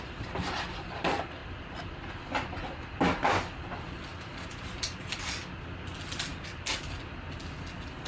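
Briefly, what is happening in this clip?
Sealed foil trading-card packs handled and stacked on a table: scattered crinkles and light taps.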